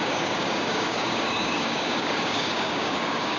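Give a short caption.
Steady rushing hum of electric trains standing at a covered station platform, with faint steady whines over it.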